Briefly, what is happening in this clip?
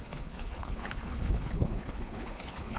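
Mountain bike riding down a gravel trail: tyres on loose ground, with frame and drivetrain rattling and clicking over bumps.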